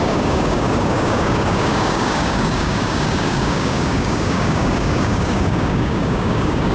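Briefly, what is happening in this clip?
Ocean surf breaking and washing up a steep beach, swelling louder and fading as each wave comes in, with wind on the microphone.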